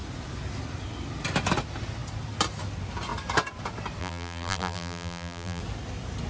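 Steady street traffic rumble with a handful of short, sharp clinks as tongs and the domed aluminium lid knock against an aluminium food steamer.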